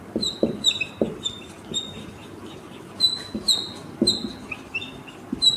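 Dry-erase marker squeaking on a whiteboard as words are written: a run of short, high, irregular squeaks mixed with soft taps and strokes of the marker tip.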